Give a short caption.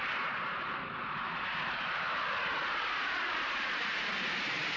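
Jet airliner passing over.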